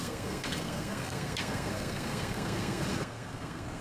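Metal ladle and tea strainer clinking against a steel pot as milk tea is poured and strained, a few sharp clinks in the first two seconds over the steady noise of the stall and street traffic. A little after three seconds the sound drops suddenly to a duller, quieter street hum.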